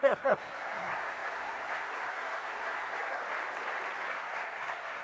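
Audience applauding steadily, easing off near the end.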